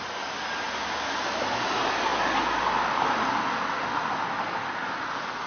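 A vehicle passing on the street, its noise swelling to a peak about halfway through and then fading away.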